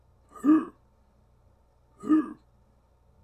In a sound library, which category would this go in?
Sound effects > Human sounds and actions